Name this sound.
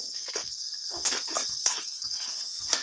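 leaves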